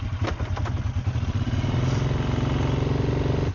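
A motor vehicle's engine running steadily and loudly, with a pulsing low rumble. A couple of sharp clicks come about half a second to a second in.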